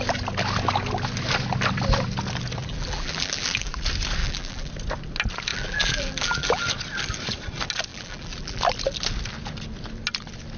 Currumbin Waters QLD, Australia - Stones splashing
Children having fun throwing stones into swampy water and recording the sounds of splashing.
Part of a September holiday 'Sounds in Nature' workshop run by Gabrielle Fry, teaching children how to use recording equipment to appreciate and record sounds in familiar surroundings. Recorded using a Rode NTG-2 and Zoom H4N.
28 September 2015